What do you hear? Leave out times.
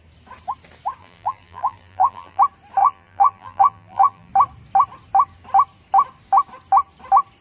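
White-breasted waterhen calling.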